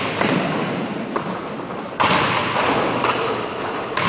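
Basketball bouncing on a hardwood gym floor: about five sharp thuds roughly a second apart, each echoing in the large hall.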